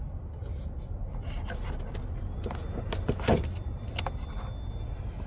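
Rubber hose being worked off the plastic air filter housing: scattered clicks and scrapes of rubber and plastic, with one sharp snap about three seconds in.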